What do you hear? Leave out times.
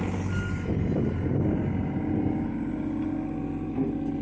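John Deere 35G compact excavator's diesel engine running under varying load, rising and falling.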